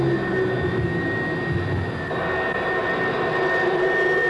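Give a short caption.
Loud, sustained amplified noise drone from a rock band on stage.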